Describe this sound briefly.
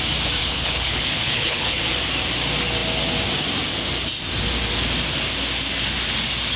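Steady hiss of falling rain, with the engine rumble and wet-tyre swish of trucks, buses, cars and motorcycles passing on a wet road.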